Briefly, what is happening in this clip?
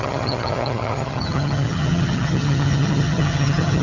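Komatsu crawler bulldozer's diesel engine running steadily under load while its blade pushes crushed gravel, with the crunch and crackle of stone and the clatter of the tracks.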